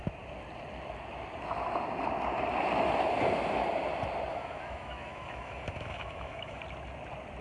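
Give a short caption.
Surf washing in and out as a swelling rush of noise, with a few sharp pops.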